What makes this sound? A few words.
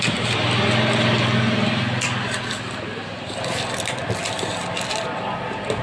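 vehicle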